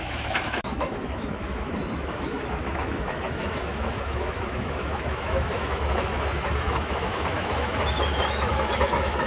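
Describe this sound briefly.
Shantui DH17C2 crawler bulldozer working under load: its diesel engine drones steadily while the steel tracks clank and the blade grinds through loose stone.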